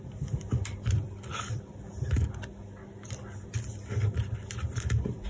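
Scattered small clicks and light taps from handling a soldering iron, wire and a coax socket on a wooden worktop, with a few soft thumps, about a second in, near the middle and near the end.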